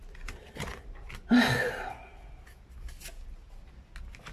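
Tarot cards being handled and laid down on a tabletop: scattered soft clicks and slides, with one louder swish lasting about half a second, one and a half seconds in.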